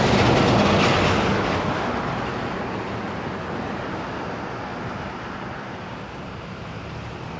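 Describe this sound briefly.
Road traffic passing close by, one vehicle after another.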